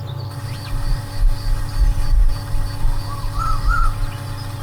Coomba Park NSW, Australia - Imagine Early Morning
Imagine, Coomba Park. Early morning recording of birds, farm animals and water pump. Recorded on a Zoom H1 stereo recorder.